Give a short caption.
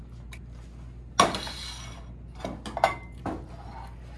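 A spoon scrapes and knocks against a can and an enamelled cooking pot as cream of celery soup is spooned into the pot.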